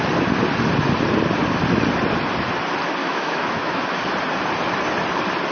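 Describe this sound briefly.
Steady rush of flowing water from a stream.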